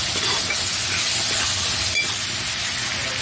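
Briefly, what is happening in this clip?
Onion-tomato masala with ground spices sizzling in oil in a metal kadhai, stirred with a metal spatula that clicks and scrapes against the pan a few times.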